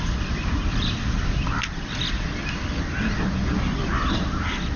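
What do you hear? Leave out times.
Birds calling over a steady low rumble.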